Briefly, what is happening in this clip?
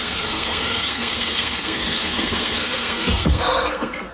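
Bathroom sink tap running, water pouring steadily into the basin.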